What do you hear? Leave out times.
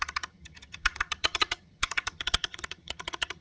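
iKBC Poker II 60% mechanical keyboard with Cherry MX Red switches and PBT keycaps being typed on in quick runs of keystrokes broken by short pauses.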